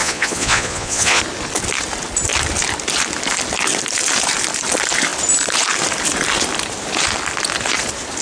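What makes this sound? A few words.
footsteps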